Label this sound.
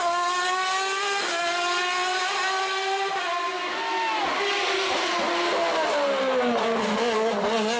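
race car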